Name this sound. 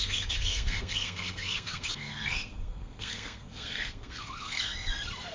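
wheel brush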